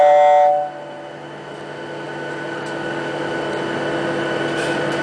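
A loud falling two-note tone, cut off under a second in. Then the steady hum of a Boeing 737 airliner cabin, with several fixed whining tones, growing gradually louder.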